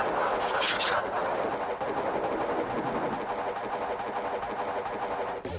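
Ambient electro track: a steady, noisy wash of sound with faint held tones underneath. A bright hiss stops about a second in, and the sound dips briefly and changes just before the end.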